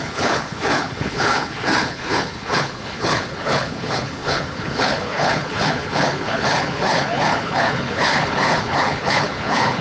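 Steam locomotive Ol49-59 pulling away with a train of passenger coaches: rhythmic exhaust chuffs over a steady hiss of escaping steam. The beat quickens from about two to about three chuffs a second as the train gathers speed.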